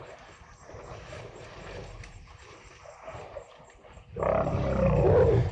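African elephant vocalising: one low roar lasting about a second and a half, starting a little past the middle, over the quieter sounds of the herd at the water.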